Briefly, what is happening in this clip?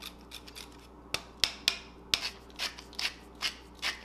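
Hard cheese being grated on a handheld rasp grater over a bowl of pasta.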